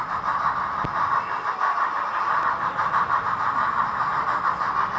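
Two HOn3 narrow-gauge model steam locomotives running double-headed with a train: a steady mechanical running noise, with one sharp click about half a second in.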